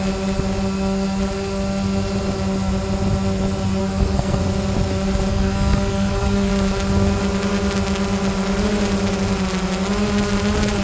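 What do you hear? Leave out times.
DJI Phantom quadcopter's motors and propellers giving a steady buzzing hum in flight.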